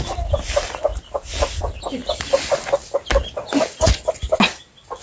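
Chickens clucking, short clucks repeated several times a second. A few sharp scuffs of footsteps on dry, stony ground come near the middle.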